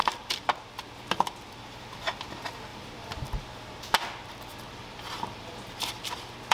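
Parchment paper crinkling and irregular light taps as raw cookie dough balls are picked up and set down on a lined baking sheet.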